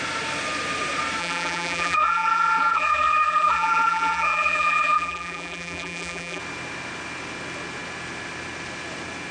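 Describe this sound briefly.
Emergency vehicles' two-tone sirens alternating high and low, over vehicle engine rumble.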